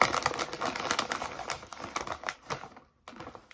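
Crunchy, thick-cut Lay's Crunch Tators potato chips being chewed close to the microphone while the chip bag crinkles: a dense run of rapid crackles and clicks that thins out to a few scattered clicks after about three seconds.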